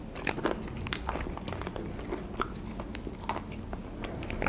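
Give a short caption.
A person chewing and biting thin McDonald's french fries, with many short, irregular mouth clicks and smacks.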